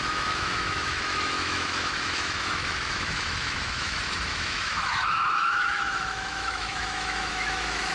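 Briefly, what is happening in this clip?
Racing kart's single-cylinder Honda GX270 four-stroke engine running at high revs, its pitch climbing slowly along the straights.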